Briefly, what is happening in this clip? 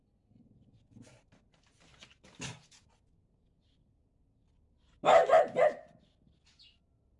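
French bulldog barking in short runs.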